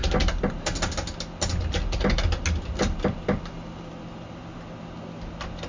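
Computer keyboard typing: irregular key clicks for about four seconds, then only a stray click or two, over a faint steady low hum.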